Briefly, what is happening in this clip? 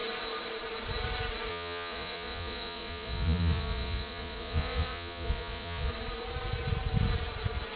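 Hexcopter's six electric motors and propellers buzzing overhead, the pitch wavering as it holds against strong wind.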